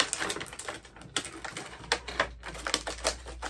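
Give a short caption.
Clear plastic action-figure packaging tray being handled and pried open, giving a rapid, irregular run of plastic clicks and crackles.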